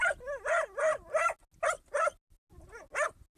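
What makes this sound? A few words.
dog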